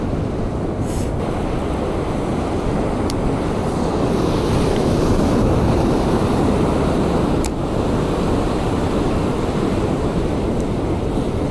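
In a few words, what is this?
ocean surf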